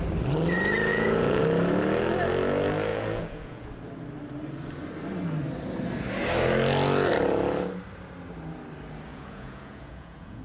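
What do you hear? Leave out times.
Mercedes-Benz C63 AMG's 6.2-litre V8 exhaust accelerating hard in three loud bursts, each rising in pitch.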